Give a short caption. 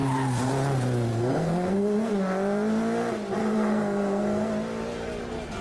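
Renault Clio rally car's engine at full revs on a stage.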